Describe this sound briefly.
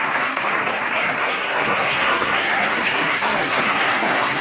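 Audience applauding, breaking out all at once and keeping up steadily.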